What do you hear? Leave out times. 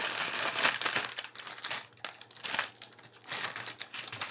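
Foil snack bags crinkling as chips are shaken out of them, with the chips clattering into clear plastic bowls in irregular bursts.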